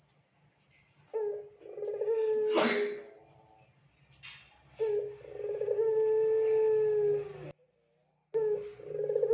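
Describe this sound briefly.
Ringneck (Barbary) dove cooing loudly.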